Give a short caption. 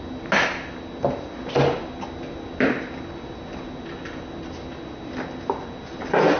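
Handling noises: stacks of paper flashcards set down on a table and taken out of a cardboard box. About half a dozen short knocks and rustles.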